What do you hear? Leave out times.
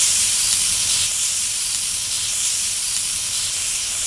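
Marbled Miyazaki beef steak sizzling on a Yokozawa Teppan iron plate over a wood fire: a steady high hiss with small crackles.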